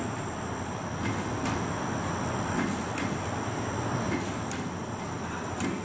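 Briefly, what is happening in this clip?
Roller coaster trains moving slowly on the station and transfer track as they are put away in the storage shed. A steady rumble.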